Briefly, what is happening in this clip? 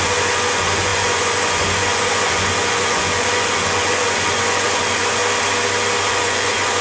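Milling machine running.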